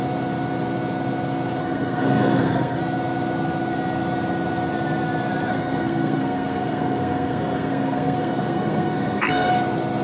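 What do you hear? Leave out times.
Cessna P210R's engine and propeller heard from inside the cockpit, sped up to double speed.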